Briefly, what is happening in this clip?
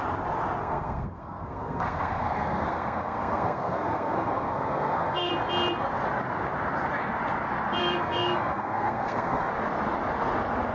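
Steady highway traffic noise from multi-lane traffic.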